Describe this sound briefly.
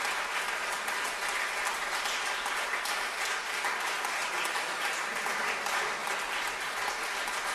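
Audience applauding steadily: the even, dense patter of many hands clapping, holding at one level throughout.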